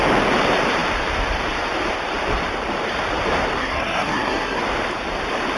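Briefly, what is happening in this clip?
Recording of ocean surf.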